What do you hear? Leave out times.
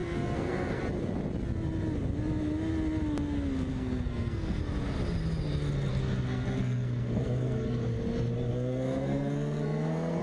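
2004 Kawasaki ZX-10R's inline-four engine heard onboard at track speed, its revs climbing and dropping again and again through acceleration, gear changes and braking for corners, with a steady rush of wind over the microphone.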